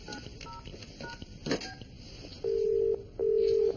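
Phone keypad beeps as a number is dialled, a quick run of short tones, followed by the ringing tone as the call goes through: two rings in quick succession, a British-style double ring.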